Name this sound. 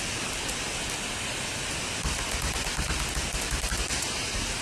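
keyboard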